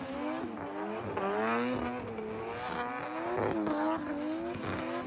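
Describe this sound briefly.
Toyota 1JZ straight-six in a BMW E36 drift car, revving up and down repeatedly as it holds a drift, with tyre squeal and skidding hiss.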